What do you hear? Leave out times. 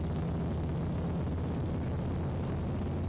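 A motorcycle engine running steadily while the bike rides along, picked up loud and close by a microphone mounted on the bike itself.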